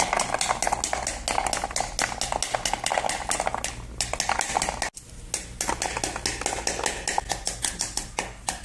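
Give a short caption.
Rapid, even tapping on the back of a green pomegranate section's rind, knocking the seeds loose so they drop into a glass bowl.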